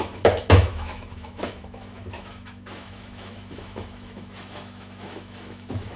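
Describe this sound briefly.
A cardboard box being opened and a plastic swimming duck decoy unpacked from it.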